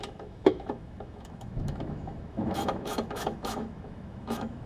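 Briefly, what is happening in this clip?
Ratchet wrench clicking as a bolt is tightened down: a few separate clicks.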